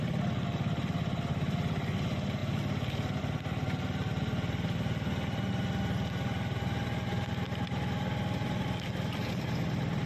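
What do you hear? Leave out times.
A vehicle's engine running steadily with road and wind noise while driving along a highway at a constant speed.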